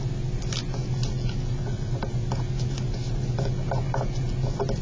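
Origami paper rustling and crinkling as flaps are folded into the middle and creased flat under the fingers: a scatter of small crisp clicks, thickest about three to four seconds in, over a steady low hum.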